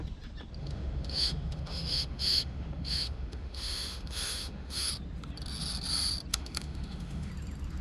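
Daiwa Black Widow 4000 BR spinning reel giving line in about ten short, high-pitched whirring bursts as a carp makes a fast run. A sharp click comes near the end.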